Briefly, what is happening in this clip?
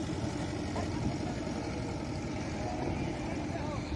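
Water buffalo lowing in the river.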